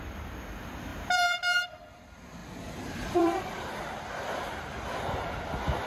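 Train horn sounding two short, high blasts in quick succession, then a brief, lower horn toot about two seconds later. After that comes the steady rumble of freight wagons rolling past on the rails.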